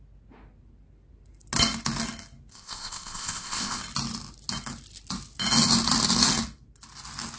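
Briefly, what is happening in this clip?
Candy-coated chocolate buttons clattering and clicking against each other and a plate as hands stir, scoop and drop them.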